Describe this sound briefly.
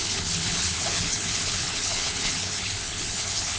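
Diced potato and carrot sizzling in hot oil in a nonstick kadhai while being stirred.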